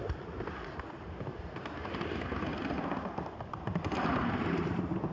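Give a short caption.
Skateboard wheels rolling over the humps and berms of a pump track.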